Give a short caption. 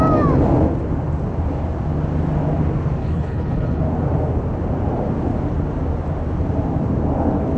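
Steady low engine drone with wind buffeting the microphone.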